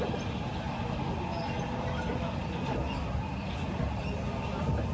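Cabin noise of a Kawasaki Heavy Industries C151 metro train running on an elevated track: a steady, loud low rumble of wheels on rail and running gear.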